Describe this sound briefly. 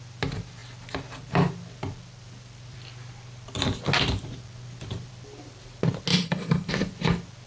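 Scattered clicks and small knocks of hands setting up a plating bath: crocodile clips snapped onto the electrodes at the rim of a plastic tub, and banana-plug test leads pushed into a bench power supply.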